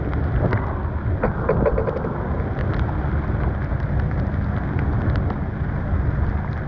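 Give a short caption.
Storm wind buffeting the microphone and water rushing past a sailboat's hull, a dense steady roar, with scattered ticks of spray and rain striking close by.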